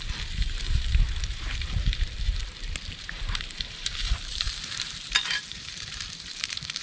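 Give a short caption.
Food frying in a pan, a steady sizzle with scattered pops and crackles.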